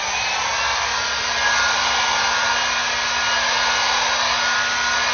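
Pro Point electric heat gun switching on and then blowing steadily, an even rush of air over a constant low motor hum. It is heating a truck's body side molding to soften the adhesive behind it.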